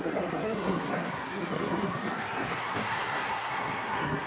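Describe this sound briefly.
Propeller aircraft passing overhead: a steady drone with a faint high whine, under wind buffeting the microphone.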